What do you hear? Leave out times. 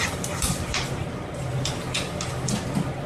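Wooden spatula stirring thick rice-and-milk pudding in a kadai, with irregular scrapes and clicks against the pan, in clusters.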